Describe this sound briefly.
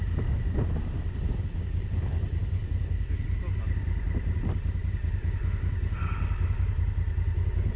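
Motorcycle engine running with road and wind rumble while riding.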